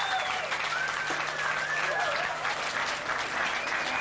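Audience applauding and cheering, with thin whistles rising and falling above the dense clapping.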